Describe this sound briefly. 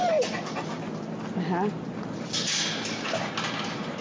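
Pit bull whining behind a kennel fence.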